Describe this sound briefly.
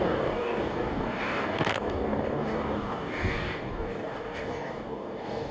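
Yamaha X-City 250 scooter's single-cylinder engine running as it pulls away and rides on a wet road, with tyre and spray noise.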